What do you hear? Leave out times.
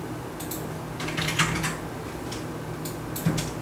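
Typing on a computer keyboard: faint key clicks in a few short, irregular clusters, over a low steady hum.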